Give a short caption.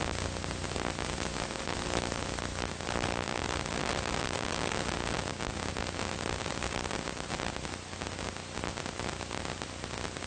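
Hiss and a steady low hum from a blank stretch of videotape playing back, with scattered clicks and crackles of static.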